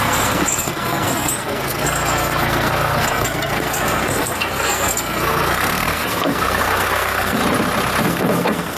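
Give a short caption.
Valmet 702 tractor's diesel engine running steadily as it ploughs snow with its front loader.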